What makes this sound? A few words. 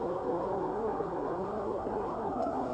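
background hum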